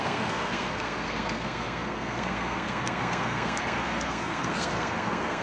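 Steady road traffic noise, with faint light ticks about twice a second.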